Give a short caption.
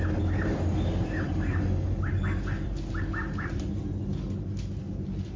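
Young domestic duck peeping.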